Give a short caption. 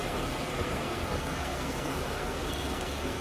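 Water from a toy bathtub's battery-pumped shower streaming and splashing steadily into the plastic tub.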